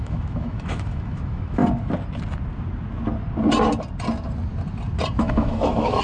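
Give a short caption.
Knocks, clinks and scrapes of a camp oven's ash-covered lid being gripped with a towel and worked off the pot.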